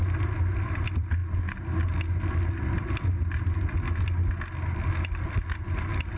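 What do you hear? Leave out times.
Steady, loud low rumble of wind and road vibration on a GoPro Hero 2 camera mounted on a moving bicycle's seat post.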